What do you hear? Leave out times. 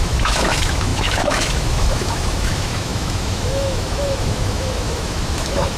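Distant splashing as an angler wades and nets a fish in a shallow river.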